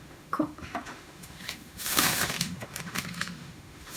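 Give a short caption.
Dry lasagne sheets being handled and laid in an enamel baking tin: scattered light clicks and taps.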